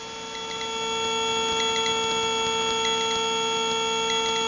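Cabri G2 helicopter's drivetrain giving a steady hum with a high whine, growing louder about a second in as power comes on for the run, then holding steady; a few faint ticks.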